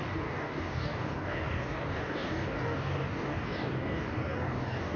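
Steady outdoor city ambience: a low rumble of distant traffic, with a few short, falling bird chirps every second or two.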